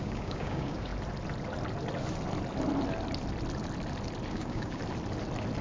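A pan of fish and mango curry simmering on a gas stove, giving a steady bubbling hiss.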